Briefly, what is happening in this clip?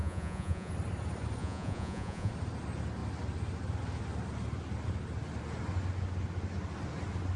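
Scania-engined 250 kVA diesel generator set in a super-silent soundproofed canopy running steadily: an even low engine hum with a constant rushing hiss over it.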